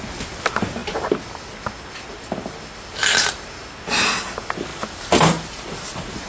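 Close handling and movement noise: scattered soft clicks and short rustles, with three louder brushing rustles about two and a half, three and a half and five seconds in.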